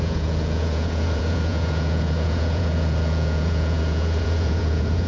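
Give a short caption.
Potato harvester at work: a heavy diesel engine drones steadily under a broad machinery noise.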